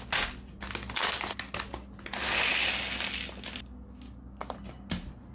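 Small plastic building-block pieces and their packaging being handled on a table: scattered clicks and rattles of the pieces, with a rustle lasting about a second and a half near the middle.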